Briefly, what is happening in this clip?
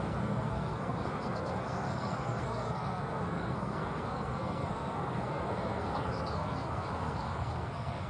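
PKP Intercity ED250 Pendolino electric high-speed train passing at a distance.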